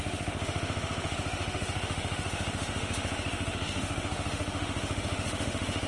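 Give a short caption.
Kamco DI120 power tiller's 12 hp single-cylinder diesel engine running steadily under load while its rotary tiller churns hard, dry soil.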